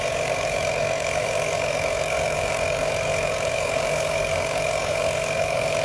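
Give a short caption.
Greenworks 24V cordless portable air compressor running steadily, its pump inflating a car tyre. The sound is an even, unbroken hum.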